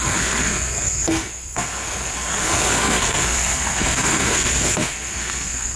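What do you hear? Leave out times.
Dry oil palm fronds rustling and scraping as they are pulled and handled.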